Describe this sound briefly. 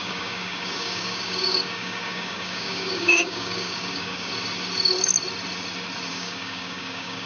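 Metal lathe running with a steady hum while the cutting tool turns a threaded metal shaft.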